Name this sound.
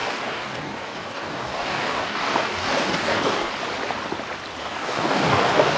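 ocean waves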